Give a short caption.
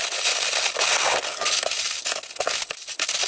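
Plastic wrap and bagged bricks crinkling and crackling as they are unwrapped and handled, with many quick sharp crackles throughout.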